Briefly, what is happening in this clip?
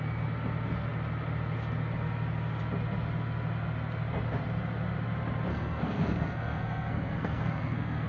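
HOT7000-series diesel railcar accelerating away.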